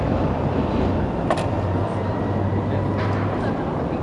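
Outdoor street background: a steady low rumble that swells between about one and three and a half seconds in, with a sharp click about one and a half seconds in and a fainter one near the end.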